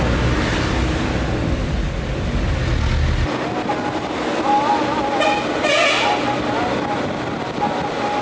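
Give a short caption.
Engine and road noise inside a moving van: a steady low rumble with a hiss of wind.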